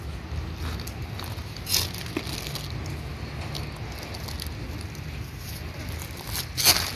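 Dry leaves and gravel crunching and crackling in a few short bursts, the loudest about six and a half seconds in, over a low steady rumble.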